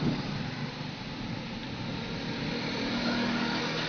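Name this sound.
engine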